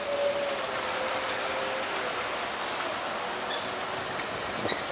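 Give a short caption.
Steady wash of water and motorboat engine noise on a busy canal.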